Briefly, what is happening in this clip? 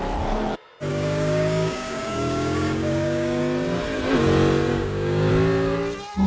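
Race car engines revving and accelerating.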